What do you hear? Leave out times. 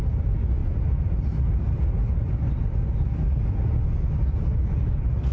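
Steady low rumble inside the passenger cabin of a high-speed bullet train cruising at close to 350 km/h.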